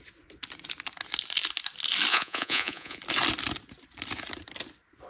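Foil wrapper of a 2023 Topps Chrome baseball card pack being torn open and crinkled by hand: a run of crackling tears, loudest in the middle, fading out near the end.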